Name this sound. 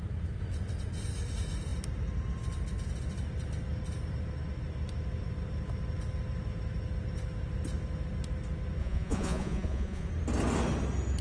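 diesel engine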